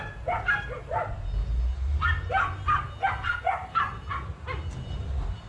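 A dog barking repeatedly in quick runs of short barks, stopping about a second before the end.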